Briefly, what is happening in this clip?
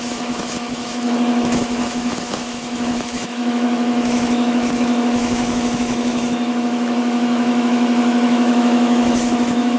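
A wire-feed welder's arc crackling in several short runs as weld beads are laid on a cracked steel mount, over a loud, steady machine hum.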